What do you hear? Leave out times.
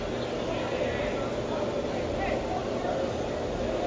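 Ballpark ambience: indistinct chatter of players and spectators, with no words standing out, over a steady low background hum.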